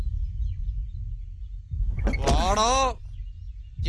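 A man's single drawn-out shout, about two seconds in, over a low steady rumble.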